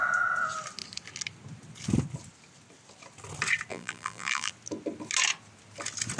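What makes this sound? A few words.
rooster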